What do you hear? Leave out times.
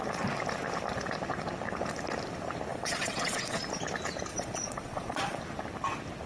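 Water poured from a steel tumbler into a steel pan of curry.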